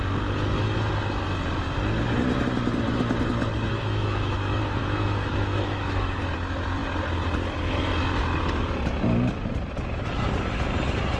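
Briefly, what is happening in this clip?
Enduro motorcycle engine running, its pitch rising and falling as the throttle is worked, over a steady low drone.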